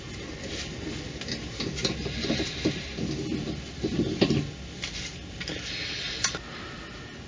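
Hand threading die in a die stock being turned to cut a thread onto a metal rod held in a bench vise: irregular scraping and light clicking of the die biting the metal, with one sharp click near the end.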